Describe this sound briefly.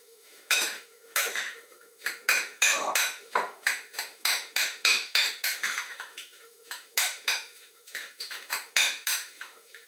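Cutlery clinking and scraping against a bowl in quick, irregular strokes as cooked jiló (scarlet eggplant) is stirred and mashed with seasoning.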